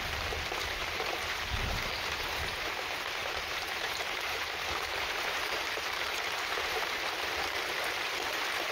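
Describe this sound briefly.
Steady rain falling, a faint even hiss with fine patter.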